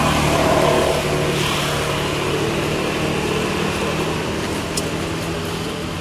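An engine running steadily, a low hum that holds one pitch, with a small click about four and a half seconds in.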